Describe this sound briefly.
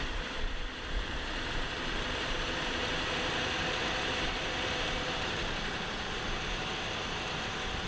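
Cummins ISX 450 HP inline-six diesel truck engine running steadily, a runner in working order.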